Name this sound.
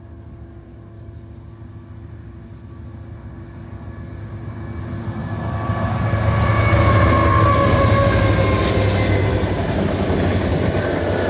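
freight train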